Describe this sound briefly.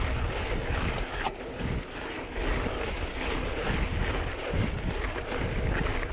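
Wind rushing over a mountain biker's action-camera microphone while riding, with a steady low rumble from the ride.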